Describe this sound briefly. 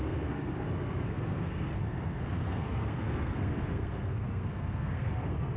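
Airbus A321-200 jet airliner's engines running loud as it rolls along the runway.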